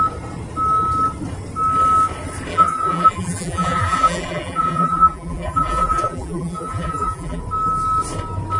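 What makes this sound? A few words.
backup alarm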